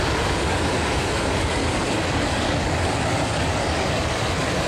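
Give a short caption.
Norfolk Southern freight train's cars rolling past at speed: a steady, unbroken rumble of steel wheels on the rails.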